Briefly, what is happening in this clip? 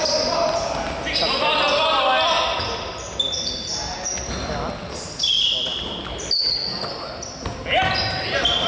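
A basketball game in a large, echoing sports hall: players calling out, the ball bouncing on the wooden court floor, and short high squeaks of sneakers.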